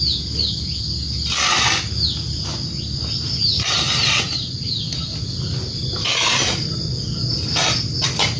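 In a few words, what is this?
hoe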